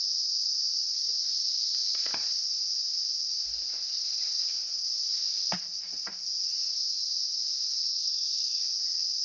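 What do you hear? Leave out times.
A steady, high-pitched chirring of crickets.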